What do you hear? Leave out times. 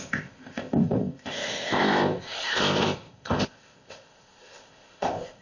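Cordless drill-driver whirring into wood in repeated short bursts, spinning up each time, with knocks and handling of plywood parts in between.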